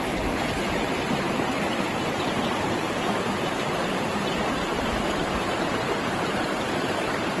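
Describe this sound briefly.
Shallow rocky creek running over stones with a steady rushing of water.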